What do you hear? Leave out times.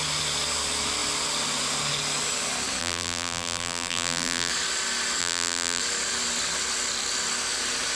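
Electric drill running steadily as it bores a hole for a wall mount.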